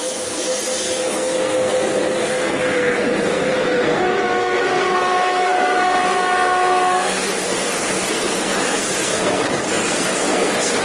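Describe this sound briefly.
Freight train of open-top gondola wagons rolling past close alongside a moving passenger train, with steady rumble and rattle of wheels and cars.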